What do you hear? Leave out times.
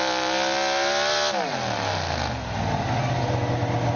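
Engine of a pro stock 4x4 pulling truck running at full throttle as it pulls the sled.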